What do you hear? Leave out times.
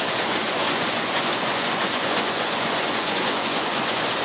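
Rain falling steadily, an even hiss with no breaks or separate events.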